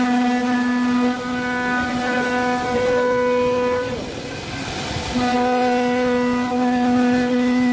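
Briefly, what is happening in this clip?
CNC router spindle running with a steady high whine as its bit cuts triangular grooves into a wooden door panel.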